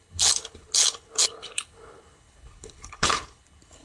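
Small hand ratchet clicking in short bursts as it unscrews the screws holding the mass airflow sensor in its plastic housing, with a louder scrape about three seconds in as the sensor comes out.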